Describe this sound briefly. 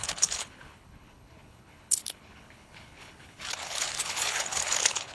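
Blue LEGO train running on plastic track: wheels clattering and clicking over the rails, swelling and fading in three long passes.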